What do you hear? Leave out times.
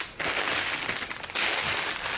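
Small plastic bags of diamond-painting rhinestones crinkling as they are handled and packed back into their packaging: a continuous rustle with many small crackles.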